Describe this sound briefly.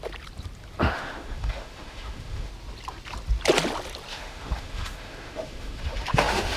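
Scattered splashes and knocks around a small fishing boat as a hooked muskie is played at the boatside.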